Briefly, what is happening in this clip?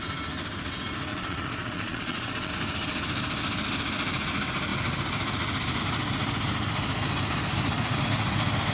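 Southern 2-8-2 Mikado steam locomotive No. 4501 sounding its steam whistle for a grade crossing: a long blast, a short one.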